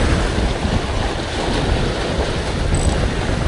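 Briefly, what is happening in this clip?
Sea surf washing in over the concrete tetrapods of a breakwater, with wind buffeting the microphone.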